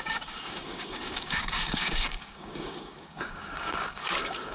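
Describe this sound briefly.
Scattered knocks and crunching movement on a gravel riverbank.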